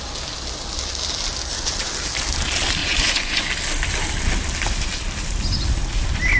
flintsbach, evening bird - flintsbach, evening bird, bicycle passing
recorded june 6, 2008. - project: "hasenbrot - a private sound diary"